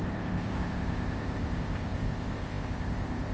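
Steady outdoor background of distant road traffic, a low even rumble with no distinct events.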